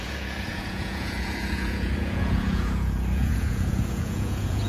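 An engine running steadily with a low hum, growing louder about one and a half to two and a half seconds in.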